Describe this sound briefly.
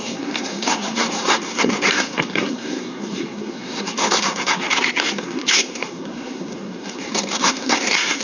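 A kitchen knife cutting the tough skin off a whole pineapple: short, irregular crunching and rasping strokes as the blade slices down through the rind.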